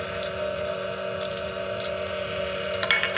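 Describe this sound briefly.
Electric meat grinder running with a steady motor hum while chicken and vegetables are pressed down its feed tube with a plastic pusher.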